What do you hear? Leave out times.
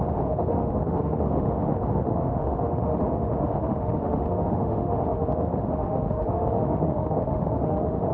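Car being driven: a steady drone of engine and tyre noise heard from inside the cabin, with a mid-pitched hum that wavers slightly but never breaks.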